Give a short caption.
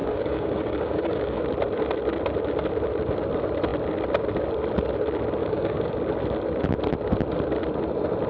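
Steady wind rush and road-tyre noise on a handlebar-mounted camera of a road bike travelling at about 30 mph, with scattered faint ticks.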